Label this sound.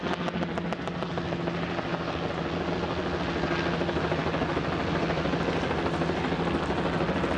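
engine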